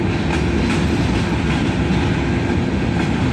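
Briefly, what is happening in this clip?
Covered hopper cars of a grain train rolling past: a steady rumble of steel wheels on rail with a light clickety-clack of wheels over the joints.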